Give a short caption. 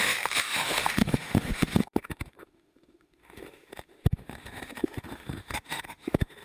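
Sea water sloshing and splashing against a chest-mounted GoPro housing as a dog wades and swims in the shallows, with many irregular knocks and bumps on the housing.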